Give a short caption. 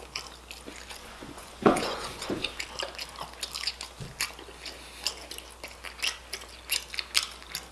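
Close-up sound of a person chewing crunchy Hot Cheeto-crusted fried chicken: a steady run of fine crackling crunches.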